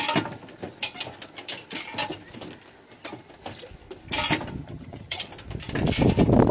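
A large wooden walk-in wheel turning as a person runs inside it: footfalls knock on the wooden slats and the wheel clatters on its frame. A louder low rumble comes near the end.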